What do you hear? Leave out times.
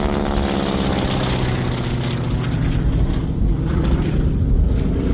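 North American Harvard's radial engine and propeller droning as it flies overhead.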